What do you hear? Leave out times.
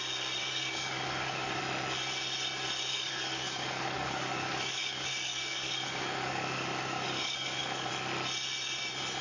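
Troy-Bilt four-stroke sidewalk edger, fitted with two 7¼-inch carbide-tipped saw blades in place of its edging blade, running steadily as the blades grind into a tree stump. A continuous rasping chew of wood sits over the engine note, rising and falling as the blades are worked across the stump.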